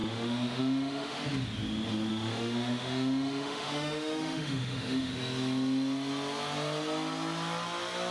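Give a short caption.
Triumph Street Triple 765's inline three-cylinder engine running through a Scorpion Serket Taper exhaust on a rolling-road dynamometer.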